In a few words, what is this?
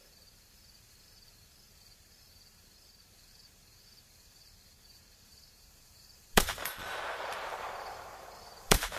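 pistol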